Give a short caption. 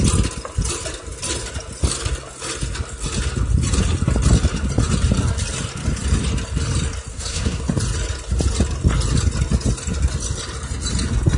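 Tractor engine running steadily as it pulls a vegetable transplanter through the field.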